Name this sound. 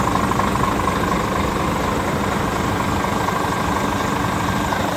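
truck engine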